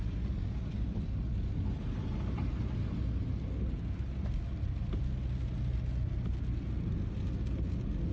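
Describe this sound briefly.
Hail and heavy rain pelting a tiled roof: a dense, even clatter of countless small impacts.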